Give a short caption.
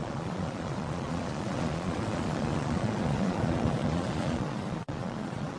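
Sea surf breaking and washing up the beach.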